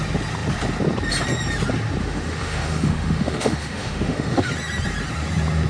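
New Holland wheel loader's diesel engine running steadily at idle, with a couple of sharp knocks about one and a half and three and a half seconds in.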